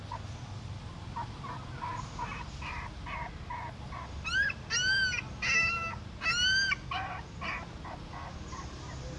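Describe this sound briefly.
Newborn puppies crying: short, high whimpers repeated throughout.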